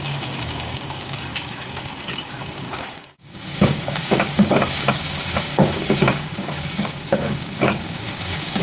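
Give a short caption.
Egg and chopped vegetables sizzling in oil in a non-stick frying pan while a spatula stirs them, with frequent sharp taps and scrapes of the spatula against the pan.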